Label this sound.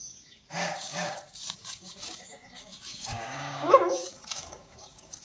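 goat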